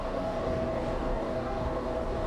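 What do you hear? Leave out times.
Mercury Cougar's exhaust on its stock cat-back running at a steady engine speed, heard at the tailpipe, with a terrible rasp.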